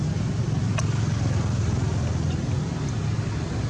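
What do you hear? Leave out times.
Steady low rumble of outdoor background noise.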